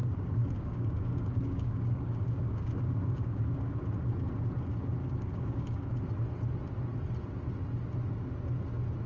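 Car cabin noise while driving through a road tunnel: a steady low drone of tyres and engine at cruising speed.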